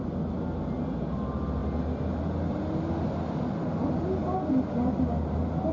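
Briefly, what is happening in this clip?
Recorded onboard announcement of a Hiroshima streetcar in Japanese, naming the next stop and giving fare-payment notes, over the steady low rumble of the tram running.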